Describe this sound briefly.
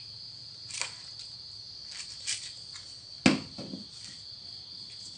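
Steady high-pitched chirring of crickets, with a few scattered sharp clicks and knocks.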